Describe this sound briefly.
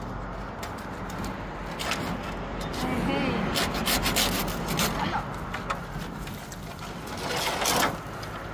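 Hand pruning saw cutting through bamboo poles in runs of quick back-and-forth strokes.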